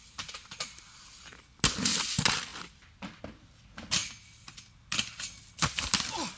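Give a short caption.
Aggressive inline skates clacking and scraping.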